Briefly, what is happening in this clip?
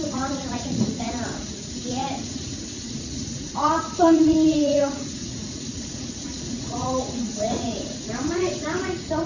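Tap water running steadily into a sink as hands are washed, with muffled voices talking intermittently.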